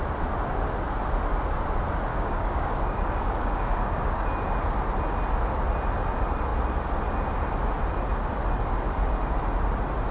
Saltwell Allotments, Gateshead, UK - Between Allotments and Saltwell Cemetery
Stood facing West and Team Valley. Distance sound of traffic from valley and A1. Cars, buses and lorries driving past behind on Saltwell Road. Recorded on Sony PCM-M10.